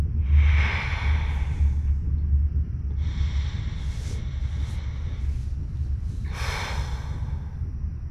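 A woman breathing heavily, three long breaths about three seconds apart, over a steady low rumbling drone.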